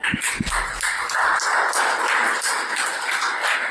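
Audience applauding, starting about a quarter second in and thinning out toward the end, with two low thumps near the start.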